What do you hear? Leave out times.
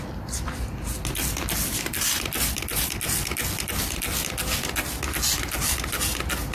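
Hand-held plastic trigger spray bottle being pumped over and over, each squeeze a short spritz of liquid, in quick succession with a couple of brief pauses, misting insecticide onto plant leaves.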